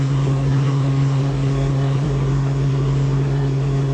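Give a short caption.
Helicopter engine and rotor running steadily, a loud constant drone with a strong low hum.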